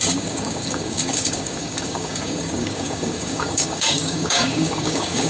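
Sporadic crackling and popping at a wood-fired mud stove under a kadai of hot oil, with a few sharper snaps about three and a half seconds in.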